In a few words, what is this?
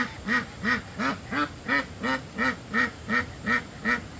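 duck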